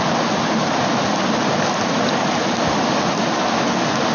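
Steady outdoor rushing noise, even and unbroken, with a few faint clicks about two seconds in and near the end.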